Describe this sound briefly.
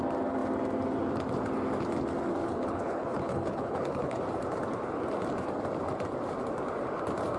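O gauge model train boxcars rolling past on three-rail track: a steady rumble of metal wheels on rails with many small ticking clicks.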